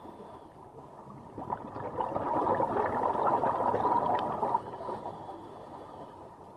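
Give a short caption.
Scuba regulator exhaust heard underwater close to the microphone.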